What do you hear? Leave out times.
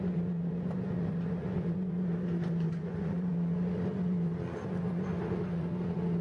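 Diesel construction machinery running with a steady low drone, and a few scattered clanks.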